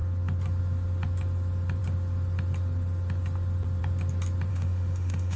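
Irregular sharp clicks, a few a second and coming thicker toward the end, as solenoid-valve channels on a relay-driven control panel are switched off one after another. Under them runs a steady low hum.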